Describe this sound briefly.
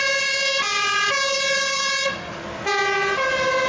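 Fire engine's two-tone siren, switching back and forth between a high and a low note.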